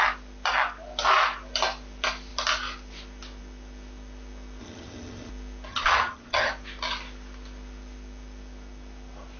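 A metal utensil scraping and clinking against a steel pan as the sauced chicken shashlik is served out: a quick run of about eight short scrapes, a pause, then three or four more, over a steady low hum.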